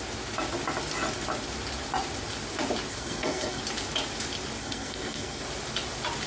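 Fritters sizzling steadily in hot oil in a non-stick frying pan, with scattered light taps and scrapes of a plastic spatula as the fried fritters are lifted out.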